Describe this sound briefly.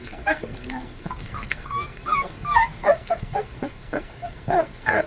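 Nearly three-week-old Labrador puppies whimpering and crying.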